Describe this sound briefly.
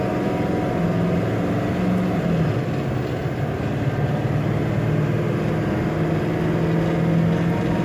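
Diesel engine of a 2005 Chevrolet C4500 Kodiak utility truck pulling steadily, heard from inside the cab with road and tyre noise, as the truck accelerates from about 50 to 60 mph.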